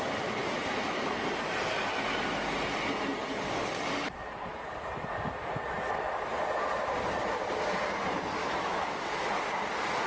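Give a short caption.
A Great Western Railway Intercity Express Train (Class 800-series) passing through a station at speed, a steady, loud rush of wheels on rail.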